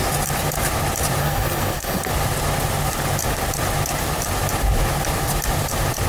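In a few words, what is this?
computer mouse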